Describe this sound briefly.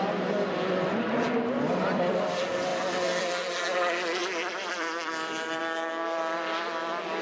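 Formula 350 racing powerboat engines running at high revs as the boats race past at speed, with spray hissing off the water. The engine pitch bends as boats pass by and as they throttle through the turns.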